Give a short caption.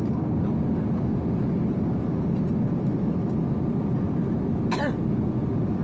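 Jet airliner cabin noise heard from a window seat in flight: a steady, loud rumble of engines and airflow.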